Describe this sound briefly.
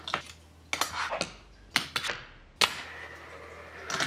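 A fingerboard's deck and wheels clacking sharply on a tabletop and a ledge, about a dozen irregular clicks from repeated nollie heelflip 5-0 grind attempts.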